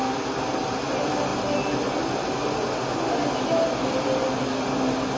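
Laser cutter running with a steady fan and air noise, broken by short, brief machine tones at several different pitches.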